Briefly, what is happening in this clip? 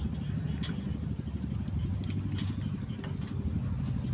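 A steady low rumble, with scattered faint clicks and crackles of duck eggshells being cracked and peeled by hand.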